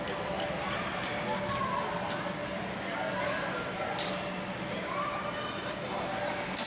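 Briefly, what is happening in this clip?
Longsword blades knocking and scraping during a fencing bout.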